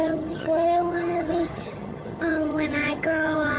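A young girl's voice humming long, level notes, four of them with short gaps, as she thinks over her answer.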